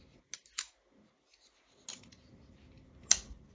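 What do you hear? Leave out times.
Kizer Hic-Cup button-lock folding knife clicking as it is worked: about nine sharp, irregularly spaced metallic clicks. It is a slightly mechanical-sounding noise that the reviewer finds odd for this knife.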